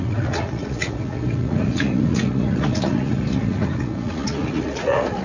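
A person chewing and eating, with scattered small clicks of the mouth, over a steady low hum.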